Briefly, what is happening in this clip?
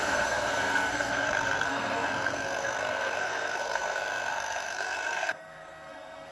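Ryobi bench belt sander running steadily.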